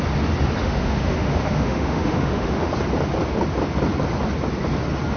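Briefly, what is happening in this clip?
HŽ 1141-series electric locomotive hauling a container freight train approaches and passes close by.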